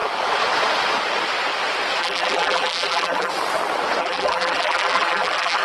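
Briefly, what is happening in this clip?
Ocean surf washing up a sandy beach in a continuous rush of breaking water.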